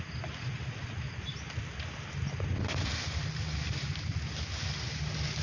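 Dry banana leaves rustling as a bunch of green bananas is broken free from the plant, with one sharp crack a little past halfway, over a low steady rumble.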